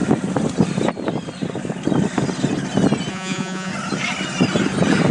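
A small fishing boat's machinery running with a steady low hum, under a rapid, irregular clatter of slaps and knocks as a net full of small fish is hauled over the rail. A few short high squeaks come about four seconds in.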